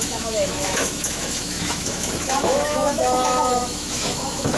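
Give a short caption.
Indistinct voices talking quietly in short stretches, with a few light clicks over a steady low hiss.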